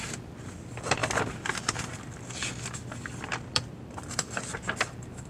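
Paper rustling with scattered light clicks and taps as the pages of a handmade paper junk journal are handled and turned.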